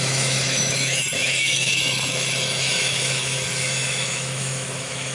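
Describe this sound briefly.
Locomotive hauling two Helsinki metro cars passing by on rail.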